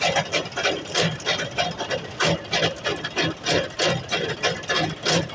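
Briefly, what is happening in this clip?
Tractor-mounted borewell rig hoisting a submersible pump's column pipe out of the borewell.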